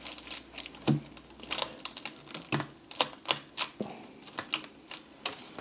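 Irregular sharp clicks and light taps, about nine of them at uneven spacing, as a Velcro-backed patch is handled and lined up under the presser foot of a sewing machine.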